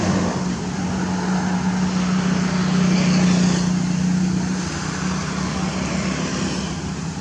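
Road traffic noise, with one vehicle's steady engine hum that grows louder until about three and a half seconds in and then fades away.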